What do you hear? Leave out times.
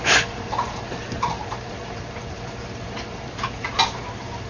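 Two cats play-fighting on carpet: scattered soft taps and scuffles.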